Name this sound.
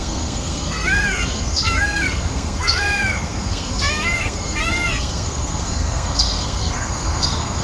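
peafowl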